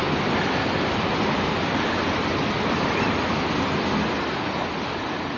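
Steady rushing of fast-flowing brown floodwater, easing slightly about four seconds in.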